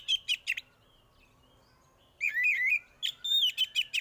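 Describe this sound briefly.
Oriental magpie-robin singing loudly.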